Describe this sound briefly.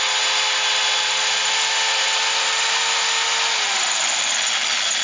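Corded electric drill running steadily under load as it bores into the steel frame of a walk-behind mower.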